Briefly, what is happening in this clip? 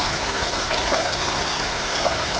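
Small woodland stream trickling steadily along a mossy bank, with many small drips and splashes scattered through the flow.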